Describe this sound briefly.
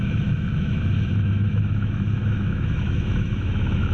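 Honda VTX 1300's V-twin engine running steadily while riding at road speed.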